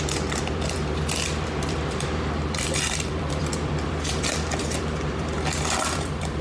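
Foil trading-card pack wrapper being torn open and crinkled by hand, a string of short crackly rustles with the loudest near the end, over a steady low hum.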